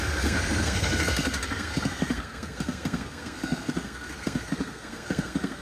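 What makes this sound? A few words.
passenger train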